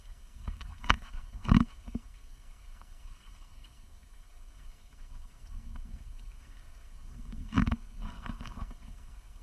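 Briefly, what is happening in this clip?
Hobie Tandem Island sailing kayak under way on open water: a low steady rumble of water and wind.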